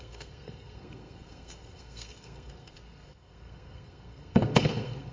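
Hands working vinyl wrap film over a car grille on a table, with faint ticks and rustles. About four and a half seconds in comes a loud sudden knock, twice in quick succession, dying away over about half a second, as tools are handled.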